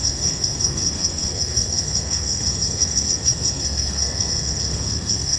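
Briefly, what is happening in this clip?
Crickets chirping in a steady, high-pitched, rapidly pulsing night chorus.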